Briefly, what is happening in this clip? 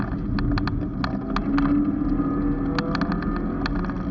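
Cabin sound of a 1991 Honda CRX Si's 1.6-litre four-cylinder engine being driven hard on an autocross course, revving up and down through the turns, with many sharp clicks and rattles.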